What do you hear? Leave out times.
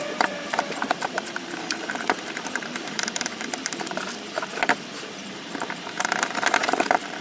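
A screwdriver and a metal servo bracket clicking and tapping as small screws are driven into a robot arm's gripper servo mount by hand: scattered light clicks with quiet handling rustle between them.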